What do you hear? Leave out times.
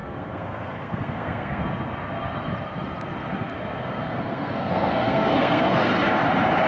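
CRJ regional jet's two rear-mounted turbofan engines running as it rolls along the runway, a steady jet noise with a thin whine.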